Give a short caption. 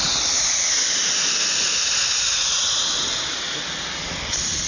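Fire hose nozzle shooting a jet of water, a loud steady hissing rush mixed with wind on the microphone, starting suddenly.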